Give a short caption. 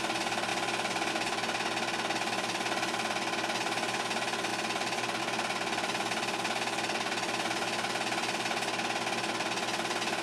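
8mm film projector running: a steady motor whirr with the rapid, even clatter of the film advancing through the gate.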